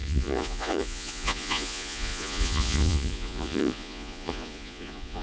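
Metal ladle stirring onions and greens frying in a large aluminium pot, the food sizzling steadily, with a few sharp clinks and scrapes of the ladle against the pot.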